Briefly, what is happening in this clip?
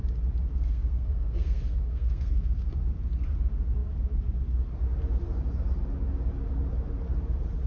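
Steady low rumble of a large car ferry's engines and hull under way.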